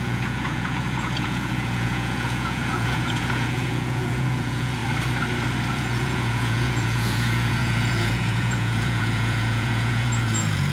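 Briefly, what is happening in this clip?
Komatsu crawler bulldozer's diesel engine running steadily under load as it pushes soil.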